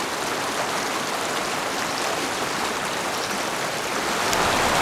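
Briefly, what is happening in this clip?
Water from a river pouring over ledge waterfalls, a steady even rush.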